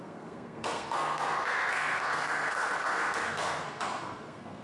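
A small audience clapping, breaking out about a second in and dying away about four seconds in.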